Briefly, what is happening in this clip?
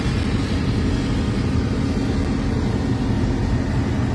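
Heavy diesel engines running steadily, a constant low drone with no change in pitch.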